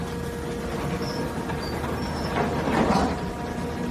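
Heavy scrap-yard machinery running, an excavator and a hydraulic scrap baler-shear, with a steady hum and whine. About two and a half seconds in comes a louder rush of scraping, hissing noise that lasts under a second.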